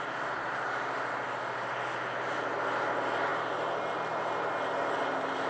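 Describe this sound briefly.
Long diesel-hauled container freight train rolling past.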